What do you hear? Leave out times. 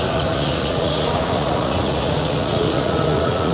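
Steady background noise: a low hum with a faint, even high hiss, and no distinct event.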